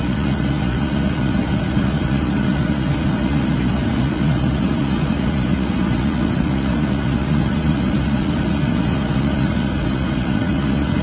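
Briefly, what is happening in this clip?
Steady low mechanical hum with a faint constant high whine, unchanging throughout.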